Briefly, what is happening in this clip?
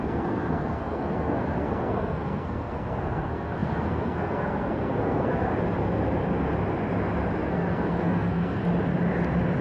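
Jet airliner engines running.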